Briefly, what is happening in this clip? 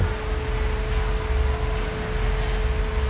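A steady, thin, even-pitched hum over a low rumble.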